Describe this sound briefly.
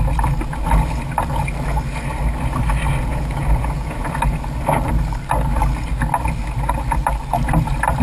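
Water sloshing against a Hobie Adventure Island sailing kayak's hulls under sail, over a steady low rumble.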